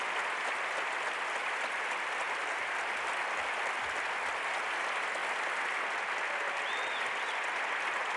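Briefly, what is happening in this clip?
Large concert-hall audience applauding steadily, a dense, even clapping that keeps up without letting off.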